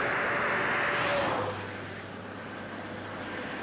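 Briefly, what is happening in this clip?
A car passing close by.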